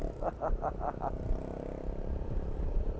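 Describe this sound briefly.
Suzuki V-Strom motorcycle on the move: heavy wind rumble over the engine note.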